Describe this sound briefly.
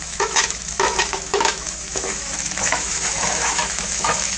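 Chopped green capsicum, onion and garlic sizzling in hot oil in a non-stick frying pan as a white spoon stirs them, with frequent scrapes and taps of the spoon on the pan.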